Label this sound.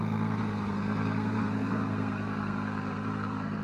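car engine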